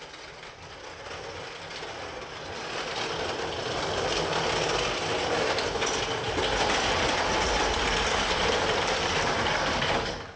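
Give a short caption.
Small casters of a wheeled dolly loaded with a car seat rolling across a rough concrete garage floor: a steady rolling rattle that grows louder as it comes closer.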